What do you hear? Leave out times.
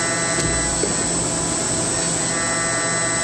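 SYIL X7 CNC mill spindle turning a quarter-inch four-flute ball end mill at 10,000 RPM through a 3D ramp cut, giving a steady machine whine.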